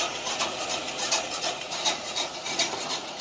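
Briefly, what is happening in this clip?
Diesel engine of a John Deere tractor running steadily as it pulls a shaft-driven Kivi-Pekka stone picker. Under it, a constant clatter of stones and soil rattling through the picker.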